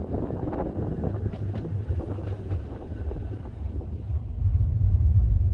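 Wind buffeting a phone microphone on the upper deck of a moving double-decker tram, over the tram's running noise and wheel clicks. A louder low rumble sets in about two-thirds of the way through.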